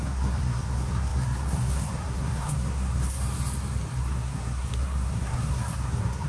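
Floured karaage chicken pieces going into a deep fryer, the hot oil bubbling and crackling, over a loud steady low rumble.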